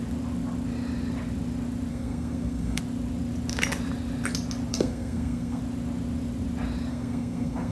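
Soft, wet clicks of lips coated in sticky lip oil pressing together and parting, a few of them clustered in the middle, with the applicator being dabbed on the lips. A steady low hum lies under it all.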